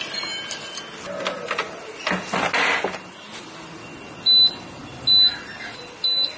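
Vienta New Smart Cooker's lid shut with a quick clatter of clacks, then its control panel gives three short high beeps a little under a second apart as its touch buttons are pressed to choose the cooking menu.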